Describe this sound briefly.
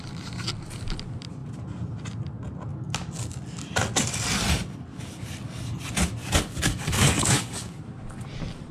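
Hands handling a large cardboard shipping box.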